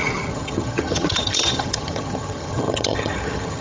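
A few faint clicks in two small clusters, one between one and two seconds in and another about three seconds in, over quiet room noise.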